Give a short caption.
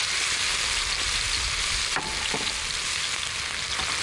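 A thick block of wagyu rump beef sizzling steadily in a hot oiled frying pan over a wood fire.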